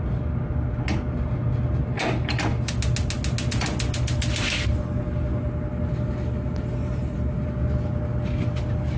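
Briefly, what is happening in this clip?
Steady low hum from a gas hob heating a wok of frying oil.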